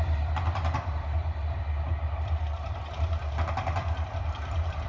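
Man-made volcano show erupting: a deep, steady rumble with bursts of crackling, whooshing fire, about half a second in and again around four seconds in.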